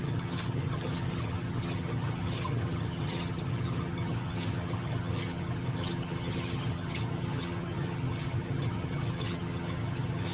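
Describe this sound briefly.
Celery and cucumber sticks being tossed and rubbed with salt by hand in a glass bowl.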